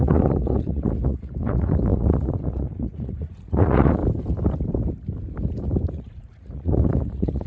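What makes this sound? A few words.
wind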